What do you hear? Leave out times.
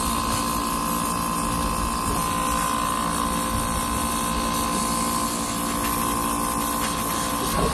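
Small airbrush air compressor humming steadily, with the hiss of air and paint spraying from the airbrush.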